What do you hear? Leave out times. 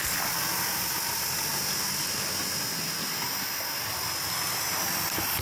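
Hornby Thomas OO-gauge model locomotive's small electric motor whirring as it pulls two coaches round the track.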